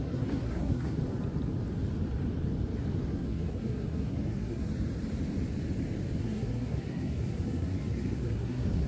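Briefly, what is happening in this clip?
Steady rush of fast, foamy river current, mixed with wind buffeting the phone's microphone.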